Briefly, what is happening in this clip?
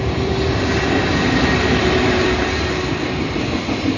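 Freight train of Koki 100-series container wagons behind a JR Freight EF210 electric locomotive, passing close by on the rails.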